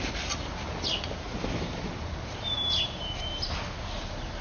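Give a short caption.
Dry pastel stick scratching across sketchbook paper in short strokes.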